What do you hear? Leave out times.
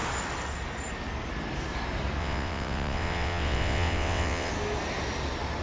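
Dense multi-lane expressway traffic.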